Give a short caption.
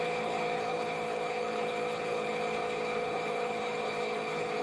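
Milwaukee M12 compact inflator's small battery-powered compressor running steadily, pumping up a low tire toward a set 60 psi.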